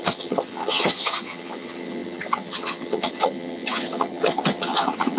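Irregular close-up clicks and crunches of Karakoram splitboard bindings being handled and fitted on the board in snow, with the crunch of snow under the gear.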